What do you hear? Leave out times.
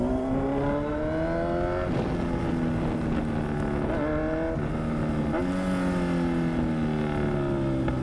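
Kawasaki Z1000 inline-four motorcycle engine under way, its revs climbing and dropping back again and again as the rider accelerates and changes gear or rolls off the throttle.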